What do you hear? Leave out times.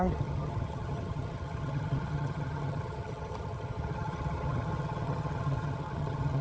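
Yamaha FZ-25's single-cylinder engine running steadily at a low cruising speed, with road noise, heard from the rider's position.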